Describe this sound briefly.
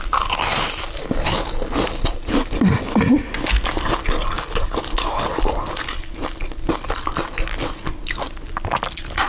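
Biting and chewing into crusty fried red bean paste buns.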